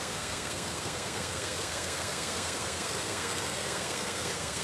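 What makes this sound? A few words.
stream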